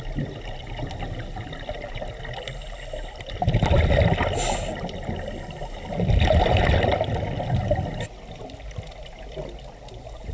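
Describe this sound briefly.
Scuba diver breathing underwater through a regulator: a hiss on each inhale.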